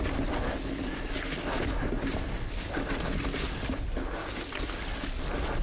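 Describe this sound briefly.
Mountain bike descending a technical trail over rocks, roots and fallen leaves: the tyres roll and crunch over the ground, with frequent knocks and rattles from the bike over bumps.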